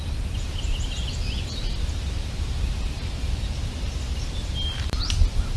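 Outdoor ambience: low steady wind rumble on the microphone, with small birds chirping faintly in the background and a couple of sharp clicks near the end.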